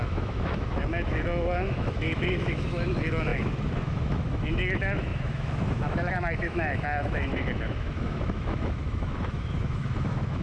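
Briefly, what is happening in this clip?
Motorcycle engine running steadily while riding in traffic, heard from the rider's position with a constant low drone under road and wind noise. A voice comes through a few times.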